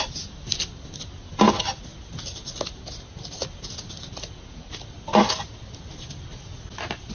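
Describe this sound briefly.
Thin plastic slime trays handled by hand: sharp plastic clicks and taps.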